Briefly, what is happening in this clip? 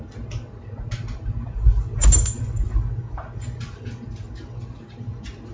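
A large poodle jumping up onto a kitchen countertop.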